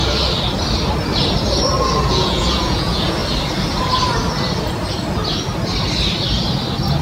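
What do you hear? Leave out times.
A large flock of small birds chirping continuously, many short calls overlapping, over a steady low background rumble.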